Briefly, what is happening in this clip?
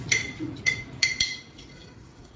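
A metal ladle and spoon clinking against glass kitchenware.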